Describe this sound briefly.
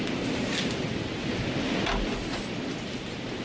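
Steady low hiss with a couple of light clicks.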